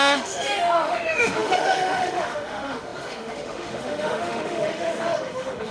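Several voices chattering and overlapping, with one voice calling out loudly at the very start.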